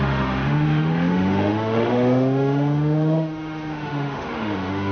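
Infiniti G35 coupe's 3.5 L V6 accelerating with its muffler and resonator deleted, heard from inside the cabin. The loud exhaust note climbs steadily in pitch, falls away suddenly about three and a half seconds in, then climbs again near the end.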